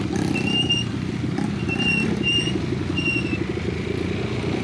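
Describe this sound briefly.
Honda Wave 125, a small single-cylinder four-stroke underbone motorcycle set up for trail riding, running steadily under way along a dirt trail, with short high squeaks now and then.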